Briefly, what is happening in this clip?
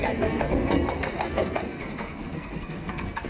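KRL commuter electric multiple unit passing close by.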